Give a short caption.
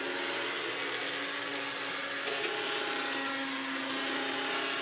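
NutriBullet blender motor running at full speed, its blade grinding ingredients into a paste.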